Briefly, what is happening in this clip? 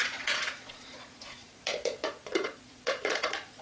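Pieces of a GSI Outdoors Halulite MicroDualist cookware set being handled: the aluminium pot, lid, mugs and bowls clinking and knocking together in irregular, scattered clatters with short pauses between.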